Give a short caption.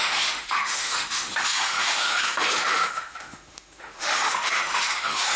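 A pug eating from a small food bowl on a tile floor, the bowl rattling and scraping against the tiles as the dog noses it along, in a dense run of clicks and clatters with two brief lulls.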